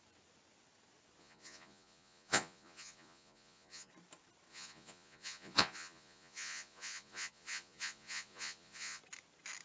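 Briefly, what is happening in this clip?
Socket ratchet working a bolt on a motorcycle cylinder head: two sharp metallic clicks.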